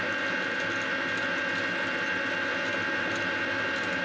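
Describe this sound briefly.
Metal lathe running steadily with a gear whine while screw-cutting a thread.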